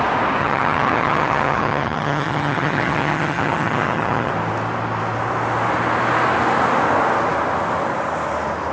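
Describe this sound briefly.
Road traffic on a multi-lane road: cars passing.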